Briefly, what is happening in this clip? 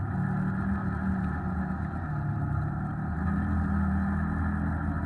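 Engine of an off-road vehicle running as it drives a muddy trail, its speed rising and falling again and again. The sound is muffled, with little treble.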